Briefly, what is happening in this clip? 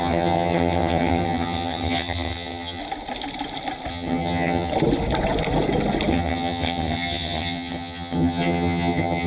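Scuba diver breathing through a regulator underwater.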